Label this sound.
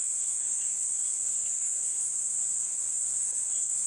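insects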